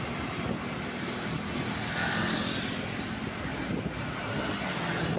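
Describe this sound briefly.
Moving motorcycle heard from the pillion seat: a steady rush of wind and road noise over the microphone, with the motorcycle's engine note underneath.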